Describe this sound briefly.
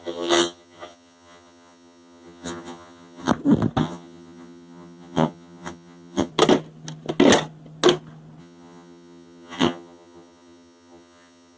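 Sharp clicks and knocks of containers, lids and bottles being handled on a kitchen counter and in an open refrigerator, about eight in all.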